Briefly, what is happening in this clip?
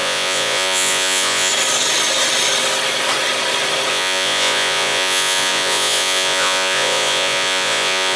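Band saw running, its blade cutting notches into a pine board, over a steady motor hum.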